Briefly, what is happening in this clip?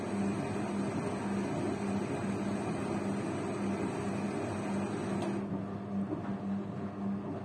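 Zanussi front-loading washing machine humming steadily with a strong low tone while the drum stands still. This is typical of the drain pump running.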